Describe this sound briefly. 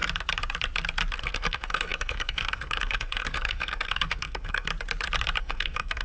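Continuous typing on an Archon AK87 mechanical keyboard fitted with Everglide Red 67g linear switches (with switch films, unlubed) and white PBT keycaps: a dense, steady stream of keystroke clicks.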